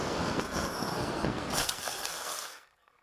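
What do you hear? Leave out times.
Electric motor and propeller of an FX-61 Phantom flying wing whining high over heavy wind rush on its on-board camera microphone as it flies low.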